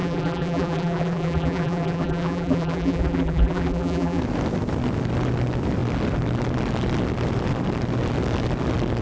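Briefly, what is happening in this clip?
DJI Flamewheel F550 hexacopter's six motors and propellers running in flight, picked up by the camera mounted on the craft: a loud, steady buzzing hum whose pitch shifts slightly now and then as the motors adjust.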